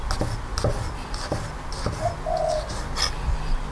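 Cleaver knocking on a thick wooden chopping board while dicing a tomato: a few faint, irregular strokes. A short, low hooting note sounds once about two seconds in.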